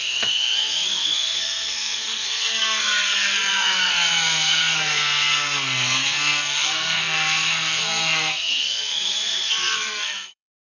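Handheld rotary tool running at high speed, grinding away a marked section of a carvable plastic cover piece: a steady high-pitched whine that climbs as the motor spins up, dips in pitch around the middle as the bit bites into the material, and stops abruptly near the end.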